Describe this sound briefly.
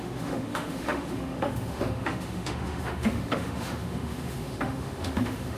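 Steady machinery and ventilation hum inside a warship's passageways (USS Blue Ridge), with footsteps and scattered clicks and knocks from people walking through.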